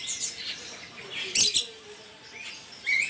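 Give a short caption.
Many small caged birds chirping and fluttering in wire cages.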